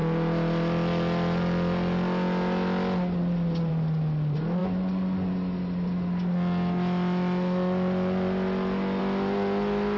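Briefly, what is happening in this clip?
SEAT Cupra TCR race car's turbocharged four-cylinder engine at full racing effort, heard from inside the cockpit. Its pitch climbs steadily under acceleration and drops sharply at upshifts.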